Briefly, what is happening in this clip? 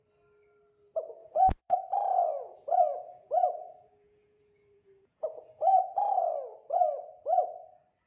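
Spotted dove (tekukur) cooing: four phrases, each a quick run of short coos.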